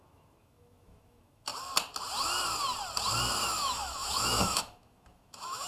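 Cordless drill boring into a wall, its motor running for about three seconds with its pitch rising and falling several times as the trigger is eased and squeezed, then a second shorter burst near the end.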